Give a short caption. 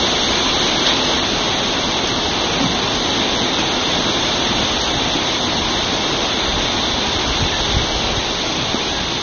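Steady outdoor hiss with no distinct events.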